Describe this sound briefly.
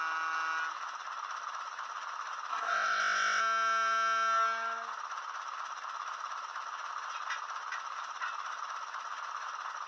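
Sound decoder in a model dock shunter locomotive, playing through its small speaker: a steady diesel engine idle.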